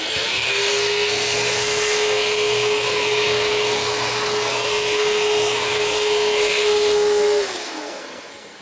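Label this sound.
vacuum cleaner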